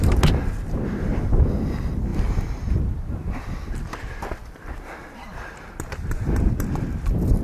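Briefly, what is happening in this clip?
Airsoft rifle firing short rapid bursts of a few shots each.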